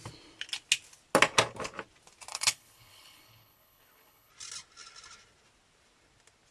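Alcohol markers being handled: a cluster of sharp clicks and knocks in the first three seconds as the markers are swapped and uncapped. About five seconds in comes a brief scratchy rub of a marker tip colouring over card stock.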